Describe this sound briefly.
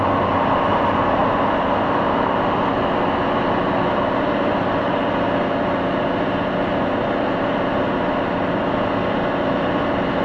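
Steady downtown street noise with a constant mechanical hum, as light rail trains roll slowly in along the street track.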